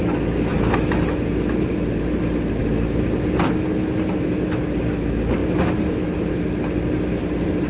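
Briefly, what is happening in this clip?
JCB 3DX backhoe loader's diesel engine running at a steady speed with a constant hum as the backhoe arm digs, with a few short sharp knocks scattered through it.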